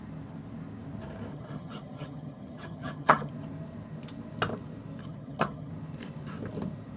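Large kitchen knife chopping through carrots onto a foil-covered wooden cutting board: light taps, then four sharp chops about a second apart, the first the loudest. A steady low hum runs underneath.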